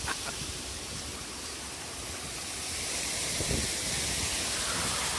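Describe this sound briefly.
Steady rush of rain-swollen flowing water, with wind on the microphone.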